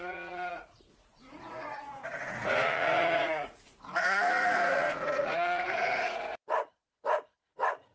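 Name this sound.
sheep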